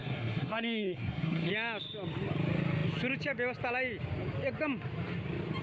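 Voices of people talking close by, over the low running of a passing vehicle engine and street noise.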